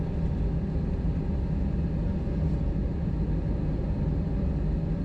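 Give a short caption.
Airbus A320-232's two IAE V2500 turbofan engines at taxi idle, heard inside the cabin: a steady rumble with a faint hum of steady tones over it.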